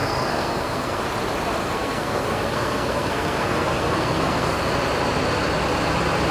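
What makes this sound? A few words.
truck engine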